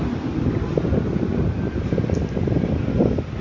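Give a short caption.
City street traffic rumbling.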